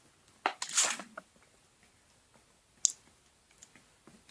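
A person drinking from a plastic sports-drink bottle: a few short swallowing and clicking sounds, the loudest cluster about a second in and a single sharp click about three seconds in.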